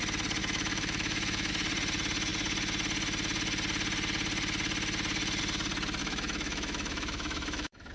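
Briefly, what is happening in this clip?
Freshly rebuilt Mahindra Supro two-cylinder turbo-diesel engine running steadily at an even speed, heard up close.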